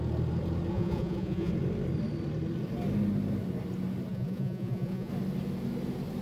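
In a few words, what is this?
vehicle engine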